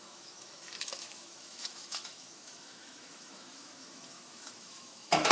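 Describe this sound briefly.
Raw beef burger patty starting to sizzle on a hot grill grate.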